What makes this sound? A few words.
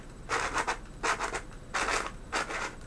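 film loader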